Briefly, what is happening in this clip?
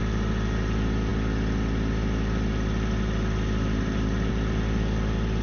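Mini skid-steer loader's engine running steadily at a constant speed while it carries pallets of concrete block on its forks.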